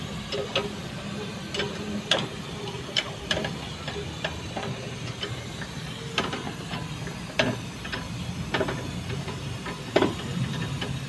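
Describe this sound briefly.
Irregular metal clicks and clinks as parts of a truck's drum brake are handled and fitted: the brake shoes and their rollers.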